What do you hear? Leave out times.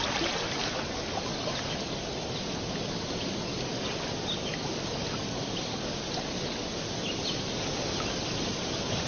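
Steady trickling, running water.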